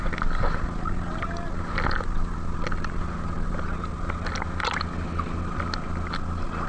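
A boat's engine running steadily with a low drone, with scattered sharp knocks and clatter on board, the loudest about four and a half seconds in.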